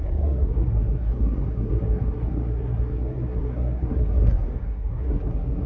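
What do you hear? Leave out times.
Car engine and road noise heard from inside the cabin while driving, a steady low drone.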